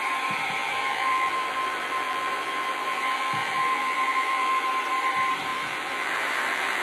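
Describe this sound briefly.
Steinel HL 2020 E heat gun blowing steadily, a loud rush of air with a thin, steady whine from its fan motor, as it is played over wet resin to push the waves and open cells.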